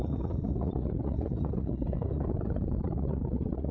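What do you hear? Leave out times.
Allard J2's V8 racing engine under hard acceleration, heard from the open cockpit, with heavy wind rush on the microphone.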